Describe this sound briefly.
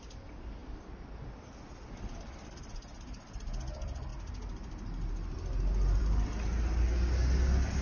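City street noise heard from a moving bicycle, with the bike's freewheel ratchet ticking as it coasts.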